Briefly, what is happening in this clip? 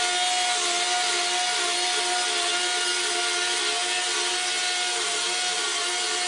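Plunge router running at speed with a steady high whine, cutting along a straight guide in particleboard.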